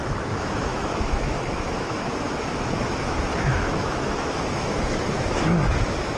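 Creek water rushing steadily through shallow rapids and riffles, with a brief louder noise about five and a half seconds in.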